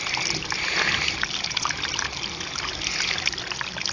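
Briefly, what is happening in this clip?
A thin trickle of spring water running off a rock into the neck of a plastic Smart Water bottle, a steady pouring and splashing as the bottle fills.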